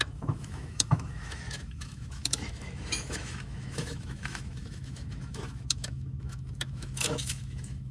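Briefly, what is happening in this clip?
Scattered small clicks, taps and rattles of a plastic wiring-harness connector and its wires being handled and worked onto the NOx sensor plug of a 6.7 Cummins engine, with a few sharper clicks, over a steady low hum.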